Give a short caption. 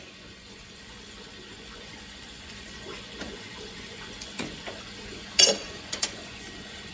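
Waterjet-cut steel brackets clinking and knocking against the wet plate and table slats as they are lifted out by hand.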